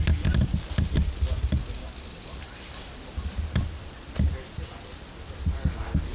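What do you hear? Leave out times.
Steady high-pitched drone of insects, crickets or cicadas.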